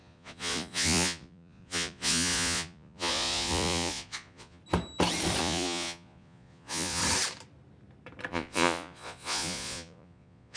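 Cordless drill-driver running in a series of short bursts, a second or less each, backing out the screws of an old swing-out bin's fittings, with sharp knocks between the bursts.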